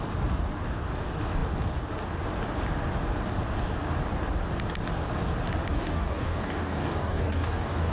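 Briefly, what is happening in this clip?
Wind on an action camera's microphone and the rolling rumble of mountain-bike tyres on an asphalt path.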